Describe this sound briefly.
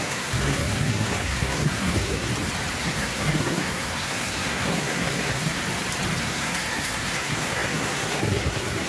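Steady rain falling, with irregular low rumbles.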